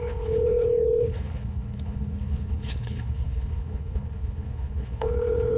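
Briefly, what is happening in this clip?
Telephone ringback tone heard through a smartphone's speaker as an outgoing call waits to be answered.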